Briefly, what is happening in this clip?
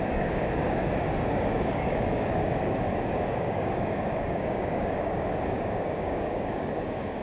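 Steady beach ambience: a continuous low roar of surf and wind, with wind buffeting the microphone.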